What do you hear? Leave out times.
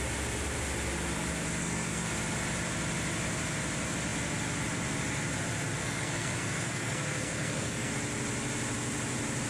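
Steady machinery din of a cargo ship's engine room with its diesel engines and generator running: a loud low hum under a dense, even hiss.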